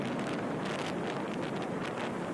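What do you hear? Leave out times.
Steady wind rush and buffeting on the microphone of a moving Pulsar NS200 motorcycle at road speed, with no break and no clear engine note standing out.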